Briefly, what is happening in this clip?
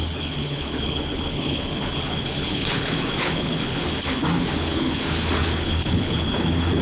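Dover hydraulic elevator car travelling up, a steady low hum throughout.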